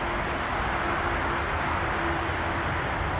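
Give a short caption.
Jet engines of a Boeing 747-8 (four GEnx-2B turbofans) running steadily at low thrust.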